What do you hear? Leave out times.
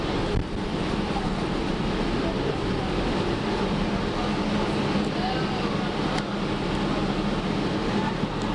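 Inside a 2011 Gillig Advantage transit bus under way: the engine and driveline hum steadily under road noise.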